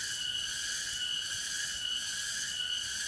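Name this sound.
insect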